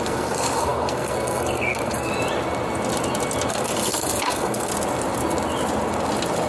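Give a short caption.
Pork slices sizzling on the foil grill plate of a disposable cardboard charcoal grill: a steady frying hiss.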